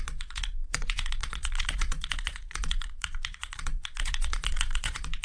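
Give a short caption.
Rapid, steady typing on a mechanical keyboard with MX-style switches whose keycaps sit on ergonomic tilter adapters, a fast run of key clicks with a few brief pauses. A faint low hum lies underneath.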